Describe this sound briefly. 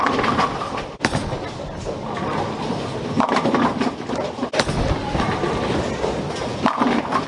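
A bowling ball rolling down a wooden lane over bowling-alley din.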